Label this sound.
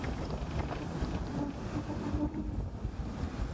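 tram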